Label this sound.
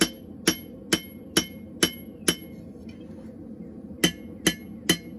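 hammer on anvil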